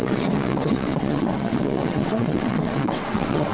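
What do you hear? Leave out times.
A Southeastern Networker electric train (a Class 465 with a Class 466 unit at the rear) running close by as it departs, with a low rumble and rapid clicking of wheels over rail joints.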